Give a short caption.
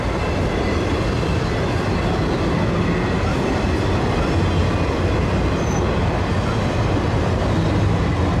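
Freight train of autorack cars rolling steadily past on the main line: continuous wheel-on-rail rumble and clatter, with faint high squealing tones over it.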